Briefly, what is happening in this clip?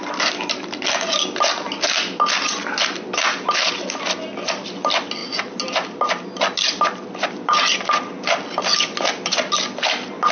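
Papaya salad being pounded in a mortar with a wooden pestle while a metal spoon turns it.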